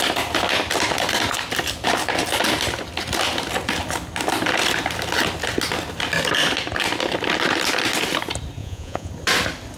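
Plastic packaging bag crinkling as it is cut open with scissors and a braided network cable is pulled out, the crackle going on and off and stopping about eight and a half seconds in.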